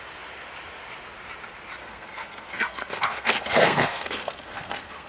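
A dog panting and moving through the snow as it rushes up close, a run of short, breathy, scuffling sounds that is loudest about four seconds in.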